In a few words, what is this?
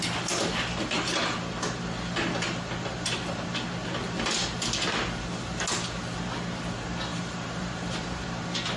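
drill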